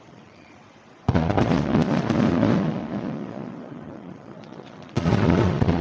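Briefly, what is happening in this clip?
Aerial fireworks shells bursting at irregular intervals, each sharp bang trailing off in a long rolling rumble.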